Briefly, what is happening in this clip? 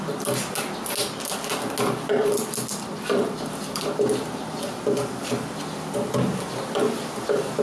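Narrow chisel blade scraping and picking at the wooden top edge of a chest of drawers, digging out crumbly wood.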